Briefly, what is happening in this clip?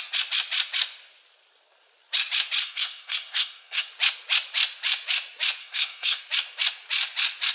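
Fieldfare giving its harsh, rattling chatter.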